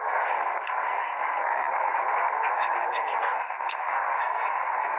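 Steady, thin background hiss of outdoor pitch ambience, with two short sharp clicks about one and four seconds in.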